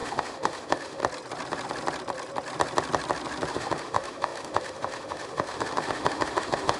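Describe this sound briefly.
Bernina 590 sewing machine stitching at speed in free-motion embroidery, a fast, even run of needle strokes.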